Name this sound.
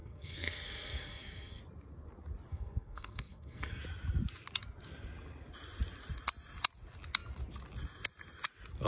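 torch lighter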